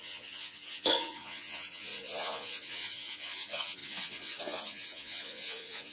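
A plastic spoon stirring dry semolina and flour in a steel bowl, a steady scratchy rubbing against the metal, with one sharp tap of the spoon about half a second in.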